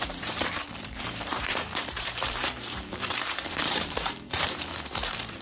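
Clear plastic packaging bag crinkling and crackling as hands unwrap it, in irregular rustles with louder bursts about one and a half seconds in and again about three and a half seconds in.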